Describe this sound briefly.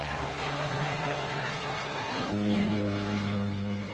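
de Havilland Canada DHC-6 Twin Otter's twin turboprop engines running loud and steady as the plane leaves after the drop-off, a propeller drone with several steady tones.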